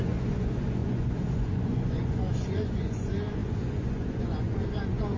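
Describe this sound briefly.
Steady road and engine noise heard from inside a car cruising at highway speed, with voices talking faintly over it.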